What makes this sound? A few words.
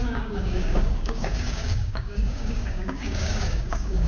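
resin spreader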